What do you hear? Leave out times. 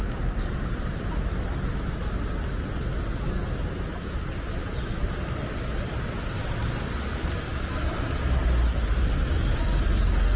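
City street traffic.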